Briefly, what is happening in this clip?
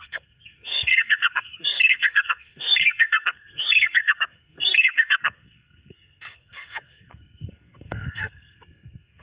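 Grey francolin calling.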